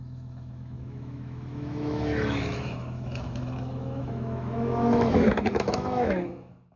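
Lamborghini Huracán V10 approaching up the road and passing close by, its engine note swelling and gliding in pitch as it accelerates, with crackling exhaust pops as it goes past. The loudest moment comes about five seconds in, over a steady low hum, and the sound cuts off suddenly about six and a half seconds in.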